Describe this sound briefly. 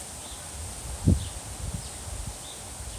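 Tobacco pipe being lit and puffed: scattered faint sharp clicks and a few soft low puffs, over a steady faint high whine in the background.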